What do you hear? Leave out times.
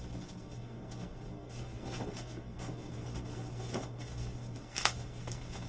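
Light rustling and handling noises as foam model-airplane parts are lifted out of a styrofoam box and turned over, with one sharper click late on. A steady low electrical hum runs underneath.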